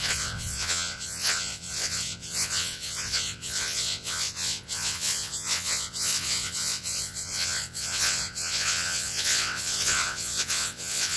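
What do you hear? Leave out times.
Diton Premium aerosol clear-coat spray can hissing as it sprays in a long run of short, rapid bursts.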